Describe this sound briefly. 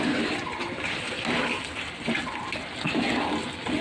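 Wooden spatula stirring and turning chicken pieces in thick, wet masala in a kadai, with irregular scrapes and light knocks against the pan.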